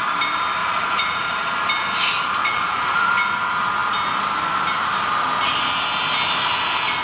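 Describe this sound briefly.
HO-scale model trains running.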